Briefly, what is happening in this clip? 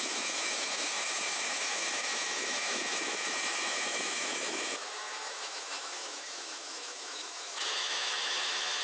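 Air spray gun hissing steadily as it sprays paint, in several short takes cut together, the hiss changing in tone at each cut.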